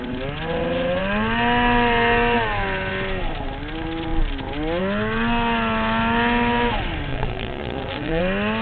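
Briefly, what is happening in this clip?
Snowmobile's two-stroke engine revving through deep powder.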